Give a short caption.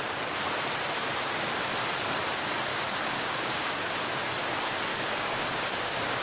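Waterfall cascading down mossy rock tiers: a steady, unbroken rush of falling water.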